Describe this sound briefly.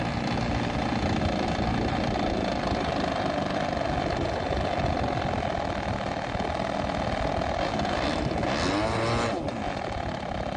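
30cc two-stroke engine of a 78-inch Pilot RC Edge 540 model aerobatic plane running steadily on the ground just after starting, warming up with the plane held in place.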